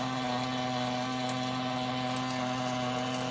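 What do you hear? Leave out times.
Gas-shielded welding arc running steadily along the inside seam of a steel shell on an automatic longitudinal seam welder: a continuous buzz with a hiss.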